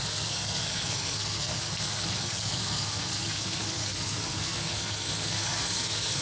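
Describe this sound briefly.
Beef steak searing in a hot nonstick frying pan.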